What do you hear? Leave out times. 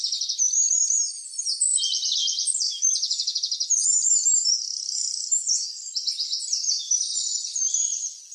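Small birds chirping and trilling nonstop, a dense chatter of high, rapid trills with a few brief lulls.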